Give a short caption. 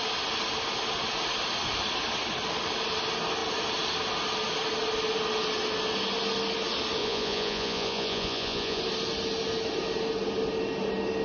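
Jet airliner's twin turbofan engines at taxi idle: a steady whine on one pitch over an even hiss.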